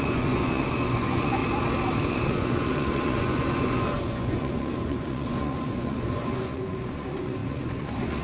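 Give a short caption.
Asphalt plant burner and its blower fan running, a loud steady low drone.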